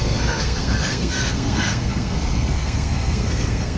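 Loud, steady vehicle rumble with road noise, and a brief rattle about one and a half seconds in.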